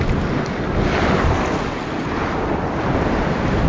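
Steady rush of wind buffeting the microphone, mixed with ocean surf washing against the rocks.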